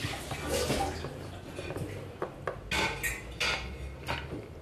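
Small plastic toys and plastic tubs being handled on a table: a few light clacks and taps, the loudest about three seconds in.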